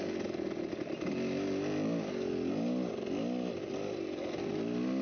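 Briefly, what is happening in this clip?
Dirt bike engine under way, its revs rising and falling again and again as the rider works the throttle along the trail, with a steady rush of wind noise underneath.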